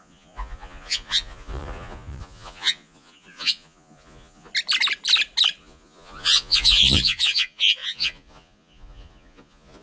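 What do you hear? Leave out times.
Birds at a feeding table, mynas among them: repeated bouts of harsh chattering calls.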